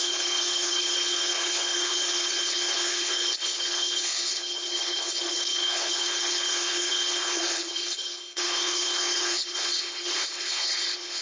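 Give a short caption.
A bowl gouge cuts the inside of a spinning Brown Mallee burl and epoxy resin blank on a wood lathe, making a steady dense scraping crackle over the lathe motor's even whine.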